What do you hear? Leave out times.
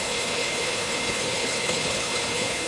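Small handheld vacuum cleaner motor running with a steady high whine.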